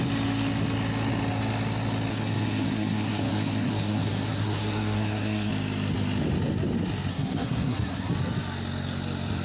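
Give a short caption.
Eicher 557 4WD tractor's diesel engine running steadily under load as it pulls a rotavator through deep mud.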